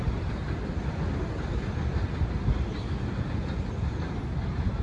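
R68 subway train pulling away along an elevated track, giving a steady rumble of wheels and running gear.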